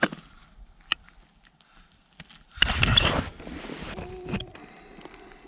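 Handling noise: scattered sharp clicks and knocks, with a loud rustling burst about three seconds in that lasts under a second.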